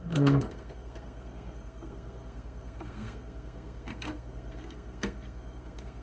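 A few light clicks and taps of a small aluminium cylinder being worked by hand into a slider block: two close together about three and a half seconds in and one sharper click about a second later, over a faint low hum.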